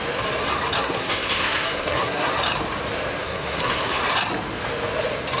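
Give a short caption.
Multihead weigher running on candy.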